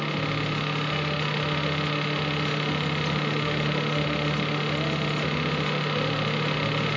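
Belt grinder running steadily with a constant motor hum, its abrasive belt grinding a steel knife blade held against the contact wheel.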